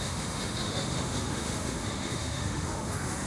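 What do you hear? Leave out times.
Steady street ambience: the low rumble of passing traffic.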